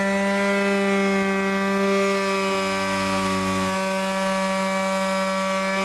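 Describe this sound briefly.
Electric detail sander running steadily against red cedar boards, sanding them down. It makes a continuous motor hum with small shifts in pitch a few times.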